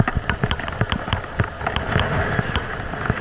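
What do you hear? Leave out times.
Bicycle jolting over a rough, stony dirt track: dense, irregular knocks and rattles over a steady rush of tyre and wind noise.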